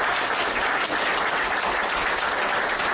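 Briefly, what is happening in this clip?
A small crowd applauding.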